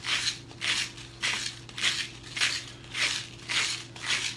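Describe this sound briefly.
Himalayan pink salt grinder being twisted by hand.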